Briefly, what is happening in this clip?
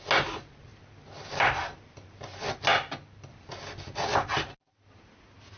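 Chef's knife slicing fresh ginger on a wooden cutting board.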